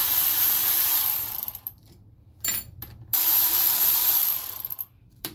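Cordless electric ratchet running in two runs of about two seconds each, backing out bolts on the end housing of a boat's starter motor, with a sharp click between the runs and another near the end.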